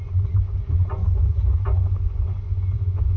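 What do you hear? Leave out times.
Off-road vehicle driving slowly along a rough dirt trail: a steady low rumble of engine and tyres.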